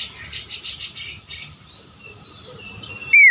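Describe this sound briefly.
Oriental magpie-robin singing.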